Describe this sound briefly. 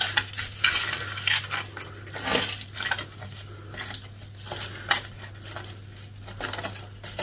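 Aluminium hair foil crinkling and rustling in short, irregular bursts as gloved fingers handle a bleach-pasted strand of hair wrapped in it.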